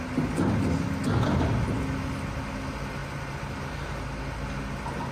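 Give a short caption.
Heavy truck engine running steadily at low revs.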